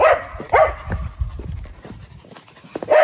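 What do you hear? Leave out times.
A dog barking.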